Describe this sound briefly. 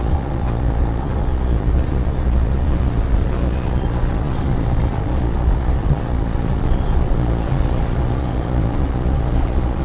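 Low, steady rumble of car and truck engines idling and creeping in stop-and-go traffic, heard from inside a car's cabin.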